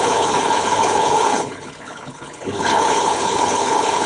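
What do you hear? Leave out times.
Beko WM5100S front-loading washing machine tumbling a wash: the drum motor hums steadily with laundry and water sloshing in the drum.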